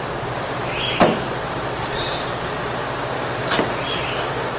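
Two chops of a meat cleaver through a suckling pig's ribs onto a wooden chopping block, one a little over a second in and a weaker one near the end. Both ring out over a steady background hum.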